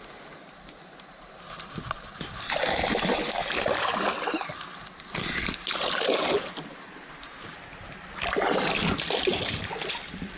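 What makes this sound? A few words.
water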